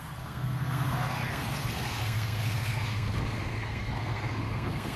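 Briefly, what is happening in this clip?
A short blast of a diesel locomotive's horn.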